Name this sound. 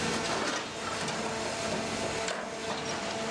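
scrap metal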